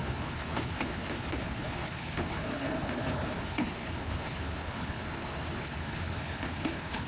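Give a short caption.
Eastman C125 textile CNC cutting table running under power: a steady mechanical hum with irregular sharp clicks and knocks.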